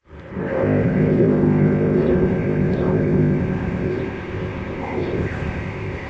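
A moment of silence, then a steady low outdoor rumble beside the railway tracks, with a New Jersey Transit train still far off down the line.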